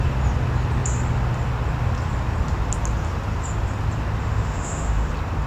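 Near-quiet outdoor ambience: a steady low rumble with a few faint, short high-pitched chirps scattered through it.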